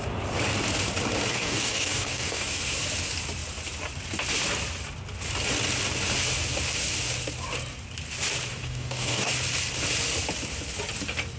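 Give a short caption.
Dry cut grain stalks and heads rustling and crackling as they are handled by the armful and dropped into a wooden thresher box, in uneven bursts.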